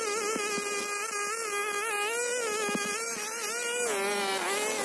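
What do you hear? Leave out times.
Hyper Tough 25 cc two-stroke string trimmer running at high revs while cutting grass, its pitch wavering up and down with the throttle and dipping briefly a few times.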